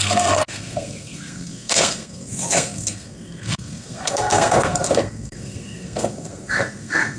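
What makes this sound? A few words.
cooking utensils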